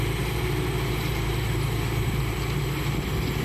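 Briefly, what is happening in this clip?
Rice combine harvester running steadily as it cuts and threshes standing rice, its diesel engine hum overlaid with a steady high whine.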